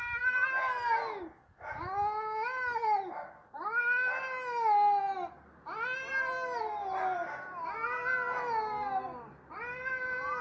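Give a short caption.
Two cats yowling at each other in a face-off, the threat calls that come before a fight.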